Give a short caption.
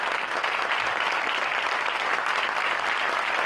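Audience applauding in a concert hall.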